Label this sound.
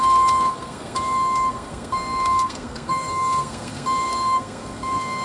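backup alarm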